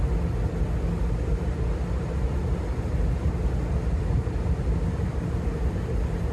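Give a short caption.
Steady low rumble of running marine machinery, such as a ship's diesel engines or generators, with a faint constant hum above it.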